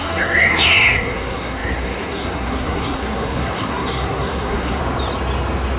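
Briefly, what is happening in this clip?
Small birds chirping.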